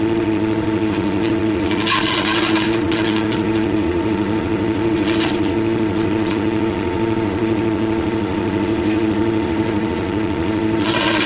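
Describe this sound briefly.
An engine idling steadily, its pitch unchanging.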